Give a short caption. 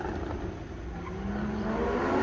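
Porsche Cayman's engine on an autocross run, heard from beside the course. It holds a steady note early on.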